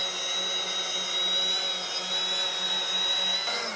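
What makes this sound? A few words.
drone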